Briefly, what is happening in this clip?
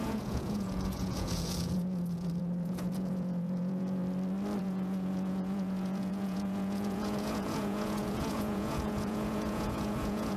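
Renault Clio 16V rally car's 16-valve four-cylinder engine heard from inside the cabin, running hard at high revs on a stage.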